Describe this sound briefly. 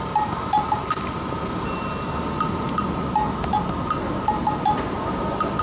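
Small wind chime tinkling on and off.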